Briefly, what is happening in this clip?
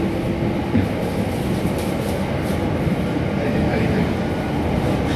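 Cabin running noise of a London Overground Class 378 Electrostar electric multiple unit in motion: a steady low rumble of the wheels on the track, with occasional light clicks.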